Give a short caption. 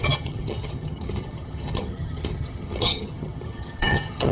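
Metal spoon and fork clinking and scraping against ceramic bowls while eating.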